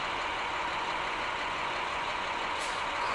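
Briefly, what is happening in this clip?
Steady street traffic noise, a constant hiss that runs without a break.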